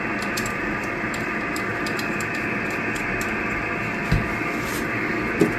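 Light clicks and taps of cables and microphone connectors being handled at a ham radio transceiver, with two soft knocks near the end, over a steady hiss.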